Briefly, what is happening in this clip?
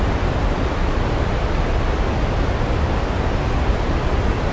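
Waterfall ambience: a loud, steady rush of falling water, strongest in the deep low end.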